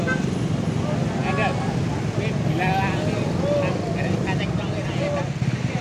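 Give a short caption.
Coach bus diesel engine running steadily at low revs as the bus manoeuvres slowly in reverse. Crowd voices chatter over it.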